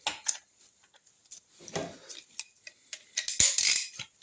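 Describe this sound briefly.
Hand tools clicking, clinking and rasping against the metal gearbox casing of a Triumph Trident T160 engine as the inner-casing screws are worked with a hex driver. It is a string of short separate strokes.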